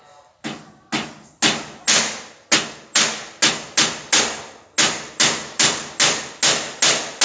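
Hammer blows struck in a steady run, about two to three a second, each sharp strike followed by a short ring. The first few blows are softer, and there is a short pause about halfway through.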